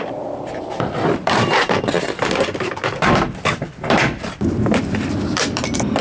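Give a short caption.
Interior plastic trim of a Hyundai Starex van being stripped: a dense stretch of scraping and rustling.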